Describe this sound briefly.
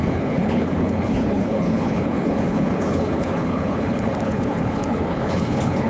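London Underground Jubilee line 1996 Stock train running along open track, heard from inside the carriage: a steady rumble and hum of wheels and traction motors, with light clicks over rail joints.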